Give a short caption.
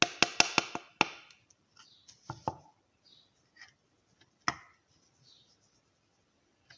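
Ground cardamom being sifted through a stainless-steel mesh strainer.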